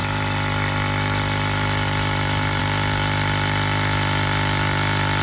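Ford Super Duty diesel's electric vacuum pump running steadily as it pulls down on the vacuum system. It never cycles off, meaning it is not yet reaching its roughly 15-pound cut-off.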